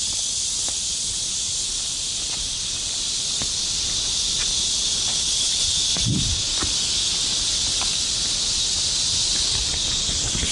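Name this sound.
insects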